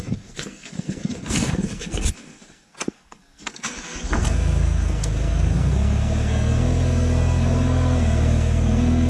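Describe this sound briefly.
A few knocks and rustles.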